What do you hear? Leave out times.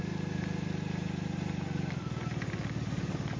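Motorcycle engine running at low speed, heard close up from a camera mounted on the bike behind the windshield.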